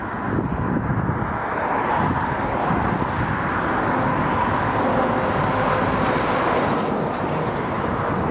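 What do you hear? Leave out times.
Essex Terminal Railway #9, an 0-6-0 steam locomotive, working past with its train of cabooses and passenger coaches: a loud, steady rush of running noise.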